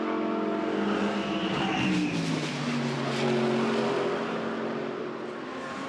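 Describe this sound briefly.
GT3 race cars passing one after another, among them a Lamborghini Huracán GT3 and an Audi R8 LMS. Their engine notes rise and fall in pitch over and over, with several long falling sweeps.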